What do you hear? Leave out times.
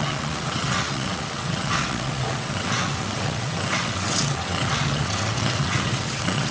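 Mother cat purring steadily and softly while nursing her newborn kittens, with faint scattered clicks over the purr.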